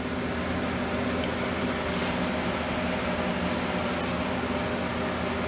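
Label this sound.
motor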